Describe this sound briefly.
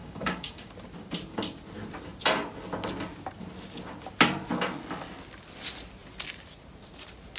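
Scattered metal clinks and clicks, with a few short scraping spells, from hand work on the blower motor's mounting arms and bolts against the sheet-metal blower housing.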